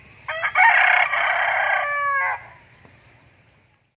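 A rooster crowing once: a single call of about two seconds, starting about half a second in and dropping in pitch at its end.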